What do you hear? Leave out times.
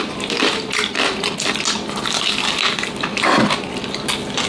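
Close-up crunching and chewing of crispy fried pork knuckle (crispy pata) skin, many short sharp crackles scattered throughout.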